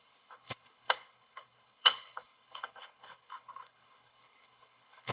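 Screwdriver working the mounting screws of a plasma TV's Y-SUS board: two sharp metallic clicks about a second apart, the second the loudest, then a run of lighter ticks as the screw is turned out.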